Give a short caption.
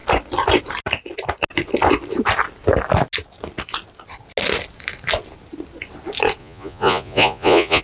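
Crunching and chewing of a thick, crisp pan-dough pizza crust, in irregular clusters of crisp bites with short pauses.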